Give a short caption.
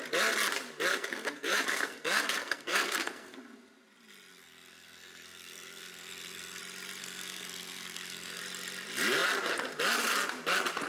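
Lamborghini Aventador SVJ's 6.5-litre V12 through a Novitec exhaust, revved while standing.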